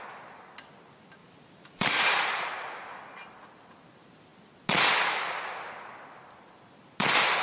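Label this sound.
gunshot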